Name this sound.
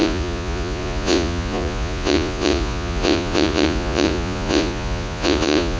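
Geiger counter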